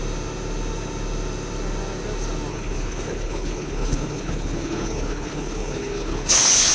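Steady hum and whine of the standing HLE 11 electric locomotive 1182 and the platform around it, with a short sharp knock about halfway through. Near the end a loud steady hiss sets in suddenly.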